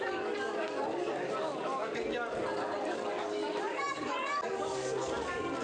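Many children talking and calling out over one another, a continuous busy chatter of young voices.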